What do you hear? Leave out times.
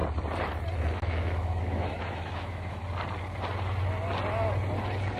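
Yamaha Super Ténéré motorcycle's parallel-twin engine running at a steady low drone while riding, with wind rushing over the phone's microphone.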